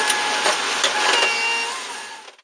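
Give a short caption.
Dash cam recording of a car on the road.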